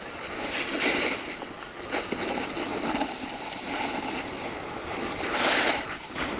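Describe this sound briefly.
Rushing, scraping noise of sliding over packed snow, swelling and fading several times.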